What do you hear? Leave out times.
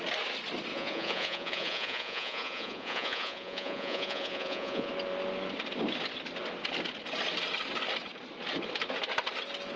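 Volvo 940 rally car's engine, heard from inside the cabin, driven hard on a gravel stage. The engine note keeps rising, breaking off and falling as the driver changes gear and takes the corners, over steady road noise with frequent sharp clicks of gravel striking the car.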